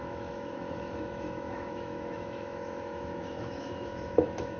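Steady hum with a few faint steady tones, and a single short knock a little over four seconds in.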